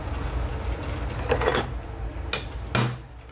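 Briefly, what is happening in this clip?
Hammer striking a centre punch on metal to mark a hole before drilling: several sharp metallic taps in two groups, some leaving a short ring, over a steady low background hum.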